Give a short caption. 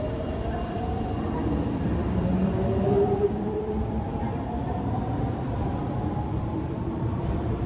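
Osaka Metro 22 series subway train pulling away from the platform: the VVVF inverter and traction motor whine rises in pitch in several tones as the train accelerates, over the low rumble of the cars.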